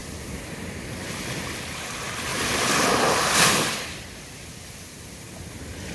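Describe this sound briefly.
Small sea waves washing up onto a sandy beach.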